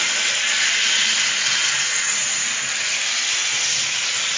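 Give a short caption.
Mantua HO-scale 2-6-6-2 articulated model steam locomotive running along the layout track under DC power: a steady rushing hiss of wheels and motor with a thin high whine.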